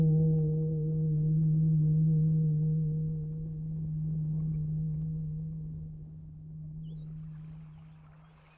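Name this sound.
birds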